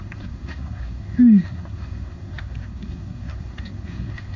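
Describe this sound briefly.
A person chewing fried horse mackerel coated in potato starch and glazed in sweet vinegar sauce: soft mouth sounds with faint, scattered crackly clicks.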